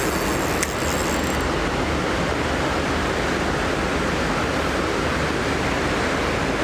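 Steady rush of river water running fast just below a dam, with a single faint click about half a second in.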